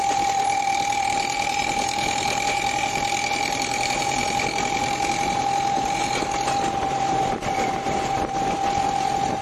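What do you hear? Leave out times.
Narrow-gauge train running, its engine giving a steady high-pitched whine over continuous running noise.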